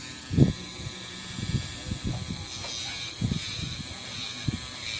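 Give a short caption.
Electric nail drill with a sanding band running and grinding against a soft gel nail tip: a steady motor whine that wavers in pitch as it presses on the nail, over a gritty sanding hiss.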